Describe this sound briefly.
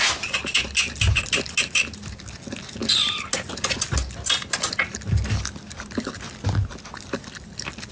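Corgi puppy licking and eating from a small plastic bowl fixed to a cabinet door: a quick, irregular run of small wet tongue clicks and smacks, with soft low knocks of the bowl against the door now and then.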